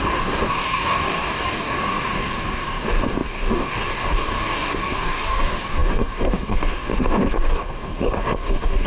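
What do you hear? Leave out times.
A boat's motor running steadily, its hum holding one pitch, with wind buffeting the microphone and water noise.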